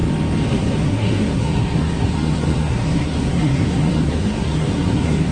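Steady cabin noise of an Airbus A380 climbing after takeoff, heard from a window seat: the low rumble of its jet engines and rushing air, with a steady low hum running through it.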